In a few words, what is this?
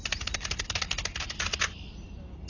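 clicking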